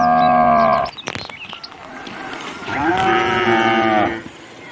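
A calf mooing twice, each moo a long call of about a second or more, with a few short clicks between the two calls.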